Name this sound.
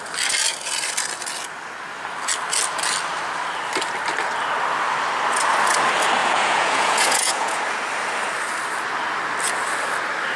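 dog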